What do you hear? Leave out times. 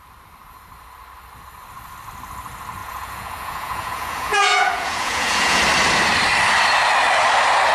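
Locomotive-hauled Corail passenger train approaching, growing steadily louder.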